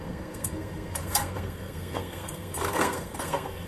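A flat metal spatula clicks and scrapes a few times against the pan and burner grate of a gas stove as a roti is turned and lifted over the flame, over a low steady hum.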